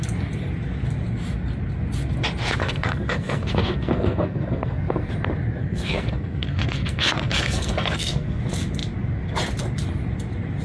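A dog moving about and nosing around a fabric recliner: scattered light scrapes and clicks of paws and handling, the sharpest about three and a half and six and a half seconds in, over a steady low hum.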